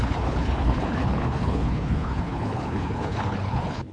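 Street ambience: traffic rumble mixed with the voices of passers-by, fading slightly over the few seconds.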